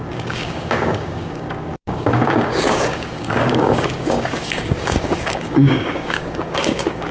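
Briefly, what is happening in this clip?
Boiled lobster claw shell crackling and clicking as it is picked apart by hand.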